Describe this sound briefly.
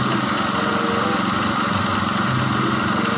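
Concrete mixer truck's diesel engine running steadily while the drum turns and discharges concrete down the chute.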